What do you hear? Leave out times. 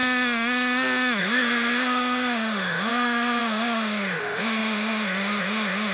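Two-stroke petrol chainsaw in a chainsaw-mill frame running at high revs while ripping a log lengthwise into a plank. The engine note wavers as it loads up in the cut.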